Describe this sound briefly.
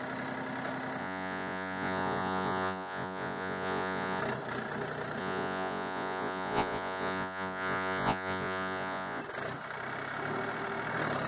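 Swaraj 744 XT tractor's three-cylinder diesel engine running as it pulls a trolley heaped with soil.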